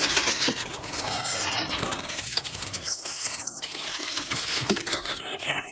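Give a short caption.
Thin plastic masking sheet crinkling and rustling continuously as hands smooth it and press it onto masking tape.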